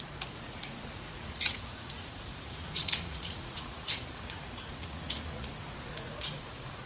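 Quarter-inch ratchet on a 10 mm wobble socket clicking in short, irregular bursts as the intake manifold bolts are snugged down by hand. A low steady hum runs underneath.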